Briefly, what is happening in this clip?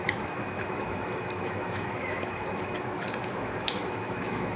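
A person chewing and biting food close to the microphone, with scattered small crunches and clicks over a steady background hiss.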